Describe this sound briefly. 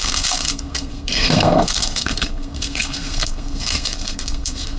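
Foil trading-card pack wrappers being handled and torn open with gloved hands: a run of quick crinkling, rustling ticks.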